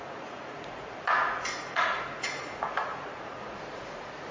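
Sharp metal clinks as a disc brake caliper and its adapter bracket are handled and fitted at a bicycle's rear wheel, about six in a row, the first the loudest, several ringing briefly.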